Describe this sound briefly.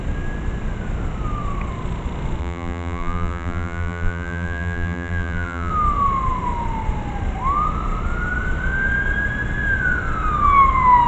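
Emergency vehicle siren in slow wail mode.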